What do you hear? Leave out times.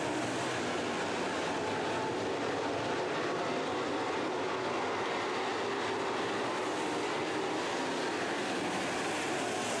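Several dirt super late model race cars' V8 engines running together on the track, a loud, steady drone whose pitch wavers slowly as the cars work around the oval.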